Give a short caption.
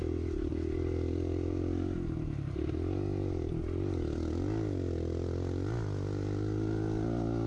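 Kawasaki KLX 140L dirt bike's single-cylinder four-stroke engine under hard riding, its pitch rising and falling again and again as the throttle is worked, with a few brief drops in revs.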